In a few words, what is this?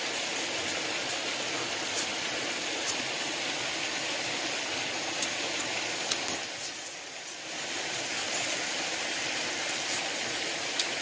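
stream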